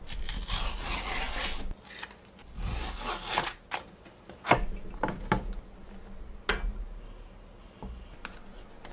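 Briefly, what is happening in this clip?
Nothing Phone (2) cardboard box being unboxed by hand.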